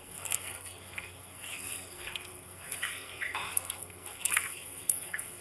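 Wooden spoon stirring a thickening coffee gulaman mixture in a nonstick pan: irregular sloshing and squelching of the liquid, with a few sharp clicks of the spoon against the pan.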